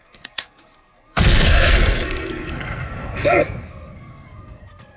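A semi-automatic pistol is handled with two small clicks, then fires a single shot about one and a half seconds in, and the shot's echo fades out slowly. A short startled cry follows the shot, and police sirens wail faintly throughout.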